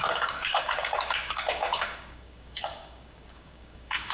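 Typing on a computer keyboard: a quick run of keystrokes lasting about two seconds, a single keystroke a little later, then another run starting near the end.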